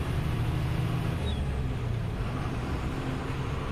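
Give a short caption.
Diesel truck engine running under way, heard inside the cab along with road noise.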